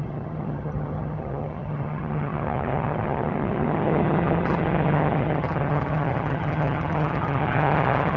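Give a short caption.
F-35B Lightning II's jet engine and lift fan in vertical takeoff and hover, a loud, dense jet noise.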